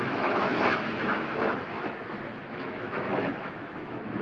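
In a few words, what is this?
jet aircraft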